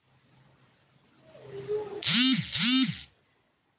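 A voice making two short calls, each rising and then falling in pitch, about half a second apart, after a fainter falling whine.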